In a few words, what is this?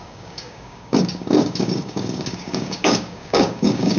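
squeeze bottle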